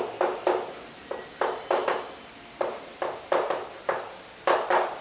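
Chalk tapping and scratching on a chalkboard as a line of words is handwritten: a quick, irregular run of about fifteen sharp taps that stops shortly before the end.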